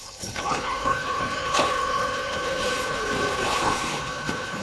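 Electric stand-up forklift's drive motor whining: it spins up about half a second in and settles into a steady high whine, with a sharp click about two seconds in.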